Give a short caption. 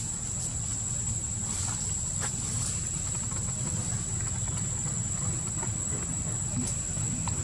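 Forest ambience.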